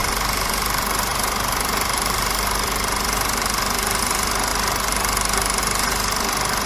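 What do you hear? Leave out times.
Cine film projector running steadily: a continuous mechanical whirr and rattle of the film transport with a constant hum.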